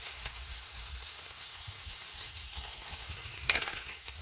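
Meat frying on a griddle pan: a steady sizzling hiss, with a brief louder crackle about three and a half seconds in.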